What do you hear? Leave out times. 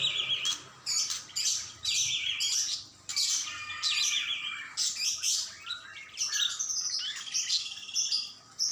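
Many caged songbirds and pet parrots chirping, trilling and calling at once, a dense chorus of overlapping high-pitched notes.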